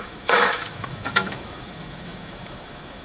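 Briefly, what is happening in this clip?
Steel hammer knocking on a wooden spade handle to drive it into the blade's socket.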